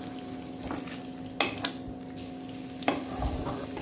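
Wooden spatula stirring a thick curry of paneer and capsicum in a metal kadai, tapping and scraping against the pan several times, over a faint steady sizzle.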